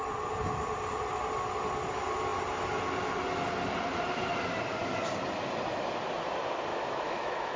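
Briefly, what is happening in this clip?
Freightliner Class 66 diesel-electric locomotive, its EMD two-stroke V12 engine running, passing at speed at the head of a long train of hopper wagons.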